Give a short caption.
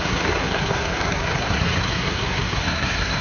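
4x4 pickup truck engine idling steadily in heavy rain, its low hum under the constant hiss of the downpour.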